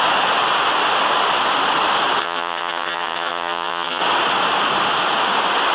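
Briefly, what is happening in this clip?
Steady rain falling in a thunderstorm, an even hiss with no thunder.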